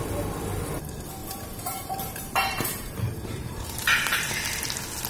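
Chicken frying in masala in a covered clay pot, a faint steady sizzle under a stainless steel lid; about four seconds in the lid is lifted and the sizzling comes through suddenly louder.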